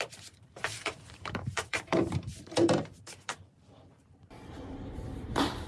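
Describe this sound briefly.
A wooden shoe locker and rubber slippers being handled: a series of knocks and clunks as the cabinet door and shelves are touched and the slippers are taken out and dropped to the floor.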